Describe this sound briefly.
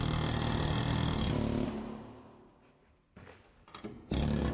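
Pneumatic air hammer with a punch bit hammering on a steel truck-frame bolt to drive it out.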